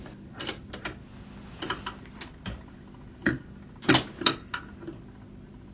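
Hacker Cavalier GP15 record player's autochanger working through its cycle: a string of irregular mechanical clicks and clunks as the single drops from the spindle onto the turning platter and the tonearm swings over onto it. The motor hums faintly underneath, and the loudest clunks come about four seconds in.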